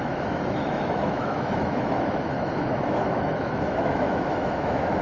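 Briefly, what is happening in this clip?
Santiago Metro Line 6 AS-14 train running at speed through a tunnel, heard from inside the car as a steady loud rumble.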